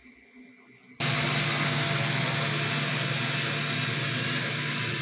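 DJI Mini 2 drone's motors and propellers starting abruptly about a second in and then running steadily at idle: a steady buzz over a strong low hum. The motors were started by pushing both controller sticks down.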